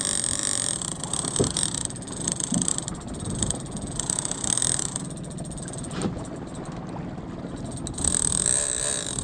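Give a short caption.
Lever-drag big-game fishing reel (Shimano Tiagra 30W) worked under load from a hooked bluefin tuna: a run of mechanical gear and ratchet clicks as the line is worked.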